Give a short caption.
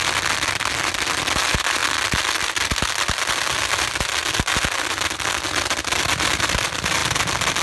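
Massed strings of firecrackers going off without a break: a dense, continuous crackle of rapid bangs.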